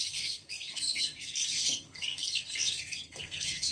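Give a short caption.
A paintbrush scrubbing a cement-based waterproofing slurry onto rough concrete.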